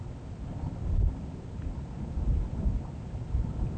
Ambience - morning atmosphere - small stream - moutains - provence - south France - rooster - birds 6 am - wind gusts
Calm morning atmosphere recorded in the mountains in south of France.
Some wind, birds and roosters.
A small water stream nearby.
morning, ambiance, mountain, soundscape, field-recording, ambience, atmosphere, ambient, stream, water, wind, atmos, background-sound